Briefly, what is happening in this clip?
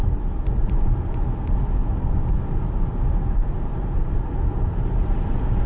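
Car road noise heard from inside the moving car: a steady low tyre and engine rumble that swells a few times.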